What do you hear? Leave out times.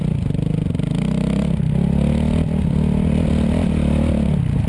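Dirt bike engine heard close from a camera on the rider, running hard with the revs rising and falling as it races along a rough trail, with clattering and scraping from the bumpy ground.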